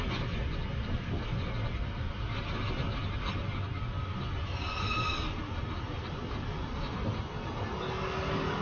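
Steady low rumble of wind and town road traffic heard from a moving bike, with a short high tone about four and a half seconds in.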